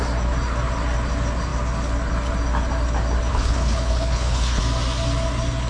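Car engine running with a steady low drone as the car idles and then rolls slowly forward.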